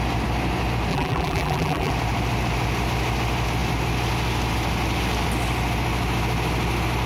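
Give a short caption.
Engine of a sand-dredging pump running steadily at constant speed, with the rush of water from the hoses into the sand slurry.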